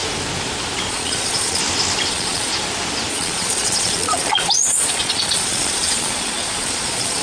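Brown-headed cowbird singing once, about halfway through: a short run of low gurgling notes that sweeps steeply up into a thin, very high whistle. Faint bird calls go on in the background.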